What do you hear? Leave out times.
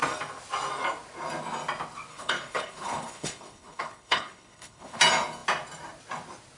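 Steel crowbars clanking and scraping against a rusty blacksmith's vise as its seized jaws are pried open: a run of uneven metal knocks and grinding scrapes.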